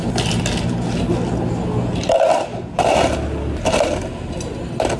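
Ice cubes scooped with a metal ice scoop and tipped into clear plastic cups: four sharp clattering bursts about a second apart in the second half, over a steady low machine hum.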